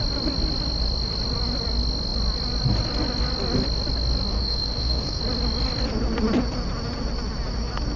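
A steady, high-pitched drone of insects calling. The thinnest, clearest tone cuts off about five and a half seconds in while the rest of the drone carries on, and a single brief thump comes a moment later.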